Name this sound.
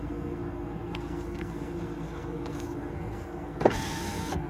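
power window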